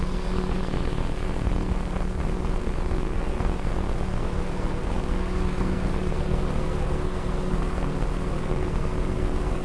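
Steady, unchanging low rumble and hiss with a constant low hum running through it, like a continuous ambient drone.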